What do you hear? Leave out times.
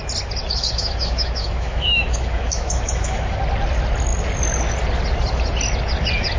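Outdoor ambience.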